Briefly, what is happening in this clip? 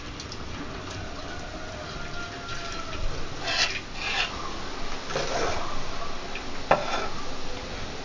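Kitchen cooking sounds.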